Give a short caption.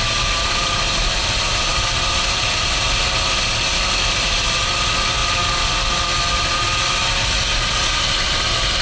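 Steady background rumble and hiss with no distinct events.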